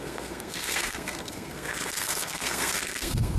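Thin Bible pages being turned and rustled close to the pulpit microphone, in a few rustling spells, with a low thump near the end.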